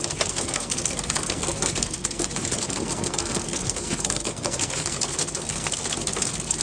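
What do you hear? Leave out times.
Fishing boat at sea: steady engine noise mixed with wind and water rushing, with scattered light knocks.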